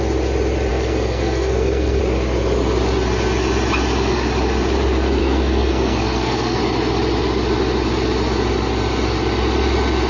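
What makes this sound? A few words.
excavator engine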